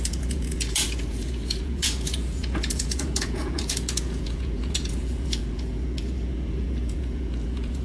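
Hard plastic parts of a Transformers Astrotrain figure clicking and clattering as they are handled and folded during transformation: a run of small clicks, busiest in the first half, with the sharpest snaps about a half and one and a half seconds in.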